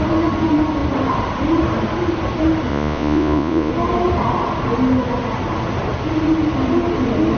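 Steady rumble of subway-station machinery and trains, heard while riding a long escalator, with faint wavering tones drifting through the background.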